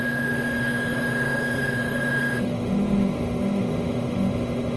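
Electric motor spinning a ball-chain sculpture: a steady high whine over a low hum. The whine cuts off about two and a half seconds in, leaving the hum and a few short, faint low tones as the spin slows.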